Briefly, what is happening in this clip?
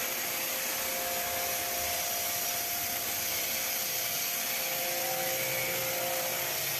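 Kärcher K5 pressure washer running with a wet-sandblasting nozzle, its jet of water and abrasive sand hissing steadily against a metal pot to strip oil paint and varnish, with a steady whine from the machine underneath.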